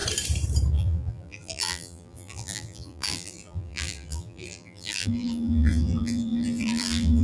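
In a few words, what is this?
pouring cereal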